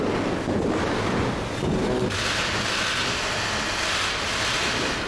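Indistinct noise of several people moving about a large room: footsteps on a parquet floor and rustling, with a steady hiss from about halfway through.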